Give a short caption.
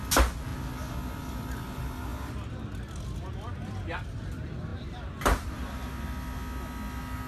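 Pneumatic DRS actuator on a Subaru WRX STI race car's rear wing snapping the wing down and back up. There are four sharp clacks in two pairs.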